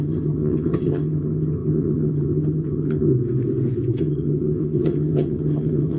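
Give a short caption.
Race car engines running on a nearby racetrack, heard as a steady low rumble.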